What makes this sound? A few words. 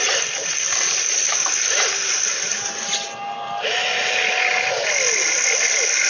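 RC excavator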